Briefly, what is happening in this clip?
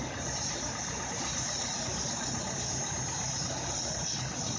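Steam locomotive 3415 standing under steam, with a steady low rumble and a steady high hiss.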